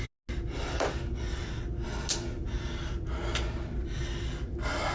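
A man breathing heavily after a hard bout of exercise, with three sharp breaths about a second and a half apart as he catches his breath.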